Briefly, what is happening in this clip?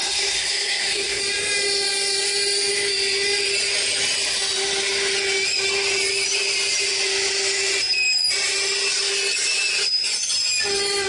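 Screw flight cold rolling machine running.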